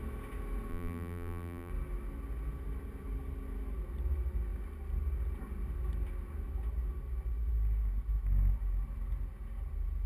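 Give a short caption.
Four-wheel-drive vehicle driving over soft sand, its engine running with a heavy low rumble and a pitch that rises and falls as the revs change.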